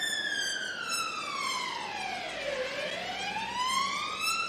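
Police siren on a police Land Rover wailing slowly: the pitch slides down for nearly three seconds, then climbs again.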